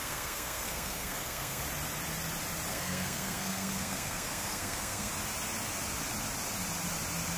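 Fountain of Wealth's central water jet and the curtain of water pouring from its bronze ring, splashing into the basin: a steady rush of falling water.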